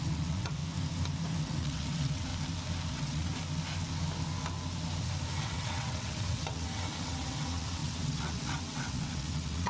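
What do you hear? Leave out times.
Ground-beef burger patties sizzling on a flat-top griddle over a steady low hum.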